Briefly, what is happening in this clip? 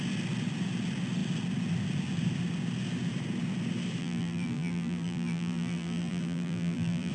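Steady low rumble of road traffic, under a faint even hiss.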